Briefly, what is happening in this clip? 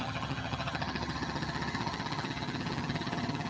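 VST Shakti power tiller's single-cylinder diesel engine running steadily under load with a rapid knocking beat as it tills a flooded, muddy paddy field.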